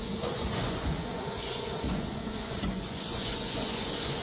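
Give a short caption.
Metal roofing-sheet roll-forming machine running: a steady mechanical hum with a held tone, broken by scattered clanks and knocks.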